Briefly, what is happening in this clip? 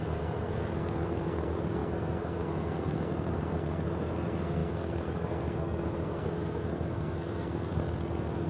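An engine running steadily with a low, even hum.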